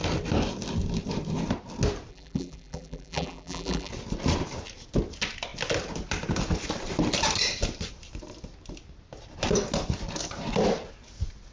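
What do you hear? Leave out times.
A cardboard shipping box being cut open with a pocket knife: irregular scraping and slicing through the tape, with rustling and a few sharper knocks as the cardboard is handled.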